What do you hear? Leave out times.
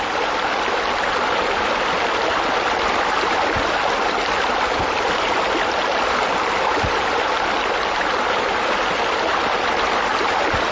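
Steady rush of running, splashing water from a pool's deck jets pouring into the pool.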